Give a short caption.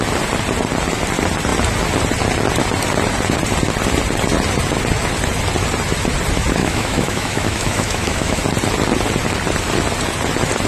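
Steady rain falling on muddy ground, puddles and leaves, with many small drop impacts pattering through it.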